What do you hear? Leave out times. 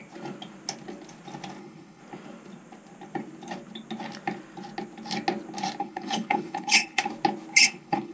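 Screwdriver turning the screws of worm-drive hose clamps on a plastic water line over a barb fitting.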